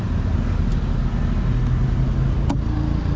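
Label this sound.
rumble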